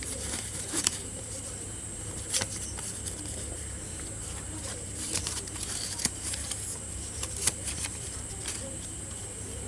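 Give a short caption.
Paper cut-out triangles being handled and shifted on a textbook page: faint, scattered rustles and light paper ticks, over a steady low hum.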